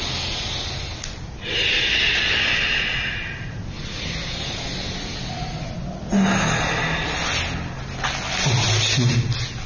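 A man's deep yogic breathing: long breaths through the nose, the strongest about one and a half to three and a half seconds in. A low voiced exhale follows near the end.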